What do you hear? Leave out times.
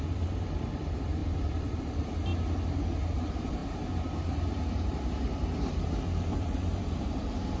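Two coupled CC 202 diesel-electric locomotives running light past at speed.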